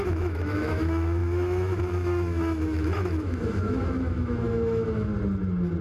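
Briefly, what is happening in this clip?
Peugeot 106 race car's Honda 1000cc engine, heard from on board, revving up and falling back again and again as the driver accelerates and brakes.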